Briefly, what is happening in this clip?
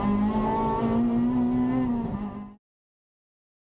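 Renault Twingo R2 Evo rally car's 1.6-litre four-cylinder engine at high revs, its pitch climbing through the gears and dropping on the lift and downshifts, again and again.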